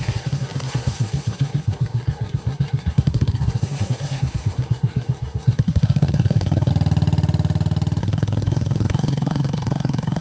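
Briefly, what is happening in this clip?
Motorcycle engine running while riding, with wind noise on the microphone.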